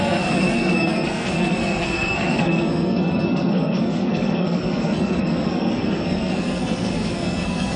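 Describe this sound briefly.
Cabin noise inside an Airbus A320-family jet airliner: a steady low rumble of engines and airflow.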